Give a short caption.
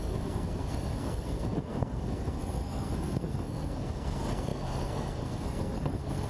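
Kawasaki ZZR1400 inline-four under way at steady speed, heard from on board the motorcycle as a steady engine drone under heavy wind rush on the microphone.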